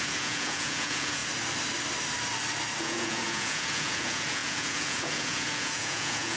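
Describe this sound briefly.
Sawmill saw machinery running steadily while logs are fed through it: a loud, unbroken mechanical noise with a strong high-pitched hiss.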